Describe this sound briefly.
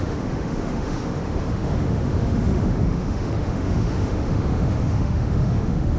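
Steady rush of fast-flowing river water over rocks, mixed with wind buffeting the microphone.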